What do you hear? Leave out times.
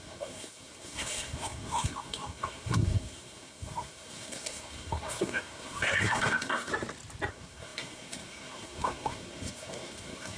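Domestic chickens clucking as they feed, a steady scatter of short calls from the flock.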